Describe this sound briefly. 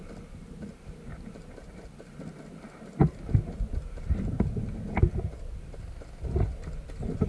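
Irregular thumps and knocks over a low rumble, coming unevenly throughout.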